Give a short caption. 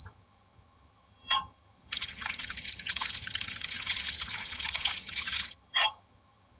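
Close-up handling sounds of a lipstick repair: sharp small clicks and taps of tools on the lipstick tube, stretches of light scraping and rustling, and water and liquid sounds.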